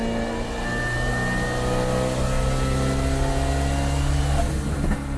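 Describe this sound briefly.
Turbocharged Toyota AE86's engine heard from inside the cabin, accelerating under load.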